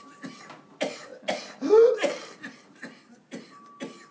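A man coughing hard in a run of harsh hacking bursts, loudest about two seconds in with a rasping, rising gasp.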